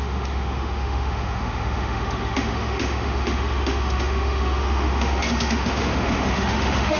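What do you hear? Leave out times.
Class 43 HST power car's MTU diesel engine running with a steady low drone.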